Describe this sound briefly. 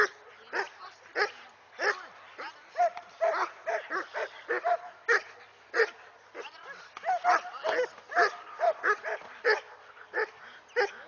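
German Shepherd barking in sharp, excited barks during bite-work, with short whining yelps between.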